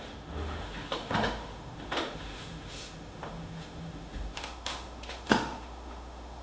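Clicks and crinkles of a clear plastic ice-cream cone case being handled and opened, with the sharpest snap a little past halfway and one more click near the end.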